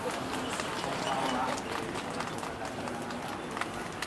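Indistinct voices of people talking, with scattered sharp clicks and taps throughout.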